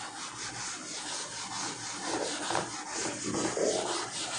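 Cloth duster wiped across a chalkboard, a dry rubbing in quick back-and-forth strokes as the chalk is erased.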